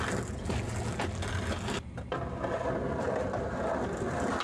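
Skateboard wheels rolling over rough concrete with a few sharp wooden clacks of the board, and one loud clack near the end.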